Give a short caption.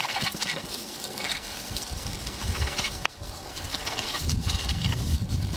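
Kitchen knife cutting and chopping roasted crocodile meat on a wooden cutting board, a series of sharp knocks.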